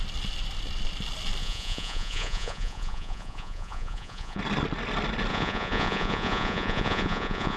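Water splashing and trickling in a wet street gutter as a small Meccano model truck drives through it and onto a metal storm-drain grate. The noise gets louder about four and a half seconds in.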